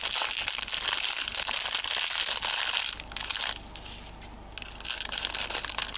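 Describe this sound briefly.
Plastic candy packaging crinkling and rustling as it is handled: a red candy pouch and a clear plastic bag of small candy pieces.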